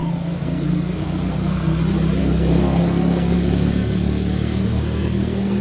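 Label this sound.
vehicle engine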